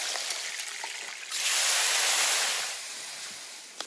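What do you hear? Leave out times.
A large kitchen knife cutting through raw fish and citrus on a wooden cutting board, with many sharp knocks of the blade against the board.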